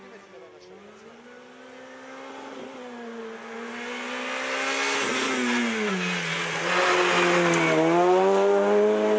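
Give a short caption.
Peugeot 106 slalom car's engine revving up and backing off over and over as it is driven hard through tight cone chicanes.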